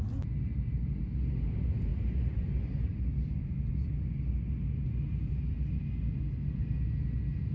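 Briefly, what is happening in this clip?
Steady low rumble of a Shinkansen bullet train running at speed, heard from inside the passenger car, with a faint steady whine above it.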